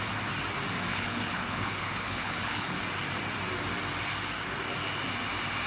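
Corded electric hair clippers buzzing steadily as they trim the short hair at the back of the neck.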